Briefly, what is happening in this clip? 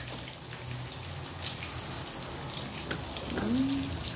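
Fish-head broth being poured from a pot through a metal mesh sieve into a saucepan: liquid splashing and trickling, with a few faint clicks.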